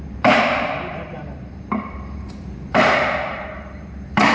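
Hammer blows on a bare cast-iron Cummins engine block: four strikes about a second and a half apart, the second lighter, each ringing and dying away.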